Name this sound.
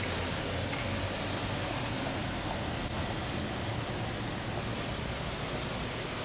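noise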